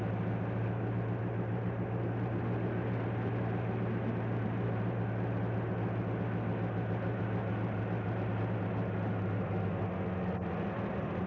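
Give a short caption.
Race truck's engine heard from inside the cab, running steadily at low speed.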